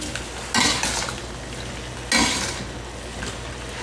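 Stir-fry of pork and shredded vegetables sizzling lightly in a stainless steel wok while being tossed. Two sharp scrapes of the metal spatula against the wok come about a second in and just past two seconds.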